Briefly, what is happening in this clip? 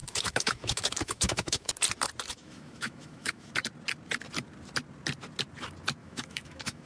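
Hands squeezing, pressing and kneading slime, making rapid sticky clicks and crackles.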